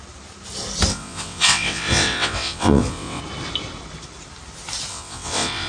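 Handling noise on a work desk: a few light knocks and taps, the sharpest about two and a half seconds in, with soft rubbing and rustling as a 3D-printed figure is picked up off the cutting mat.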